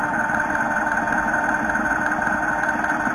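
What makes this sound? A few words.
RC truck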